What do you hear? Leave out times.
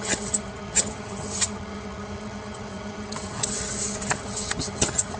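Handheld camera handling noise: rustling and scattered clicks as the camera is moved about, over a steady low hum.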